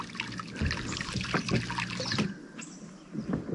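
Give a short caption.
Small boat motor running steadily with its propeller set shallow, churning and splashing at the water's surface.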